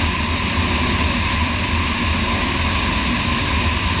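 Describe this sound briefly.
Sonex light aircraft in flight: its single piston engine and propeller running steadily, mixed with a constant rush of air over the wing-mounted camera's microphone. The sound stays even throughout, with no change in power.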